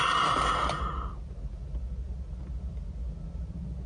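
A woman's audible sigh, a breathy exhale lasting about a second that fades out, with a small click near its end; then only faint low hum.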